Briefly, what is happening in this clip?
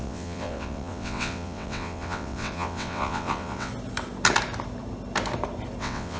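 Scattered clicks, clacks and rattles of plastic and metal parts being handled as the air cleaner housing and carburetor linkage of a Kohler Courage XT-7 engine are taken apart, with a few sharper knocks, over a faint steady hum.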